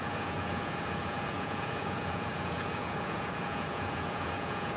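Steady background hum and hiss with a thin, steady whine over it; nothing starts or stops.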